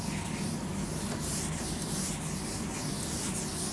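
Felt chalkboard duster wiping a chalkboard: faint repeated rubbing strokes, about two a second.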